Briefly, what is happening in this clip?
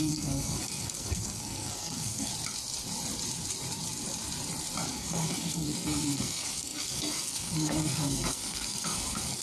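Chopped onion and minced garlic frying with a steady sizzle in oil in a nonstick pan as they are stirred.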